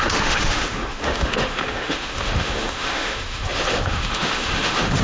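Mountain bike rattling over a rough, rutted dirt trail: tyre noise on dirt with many quick knocks and clatters from the bike. A loud rush of noise in the first half-second, and a loud thump near the end.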